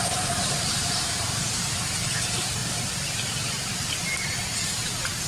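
Steady outdoor background noise, a low rumble under an even hiss, with a few faint clicks.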